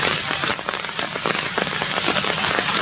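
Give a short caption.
Rain falling on forest leaves: a dense, steady patter of drops.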